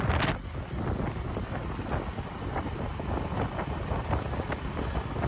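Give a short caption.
Motor vehicle engine running steadily.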